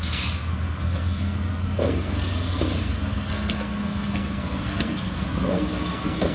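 TasRail TR class diesel-electric locomotives passing slowly, their engines giving a steady low rumble with a hum. A brief hiss comes about half a second in, and a few short gliding tones follow later.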